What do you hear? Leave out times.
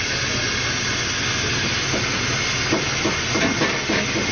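Steady cooking hiss at a street food stall.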